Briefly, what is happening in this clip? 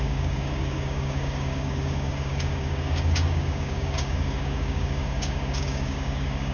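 Steady low drone of a parked delivery box truck idling, a constant engine hum with a few faint clicks over it.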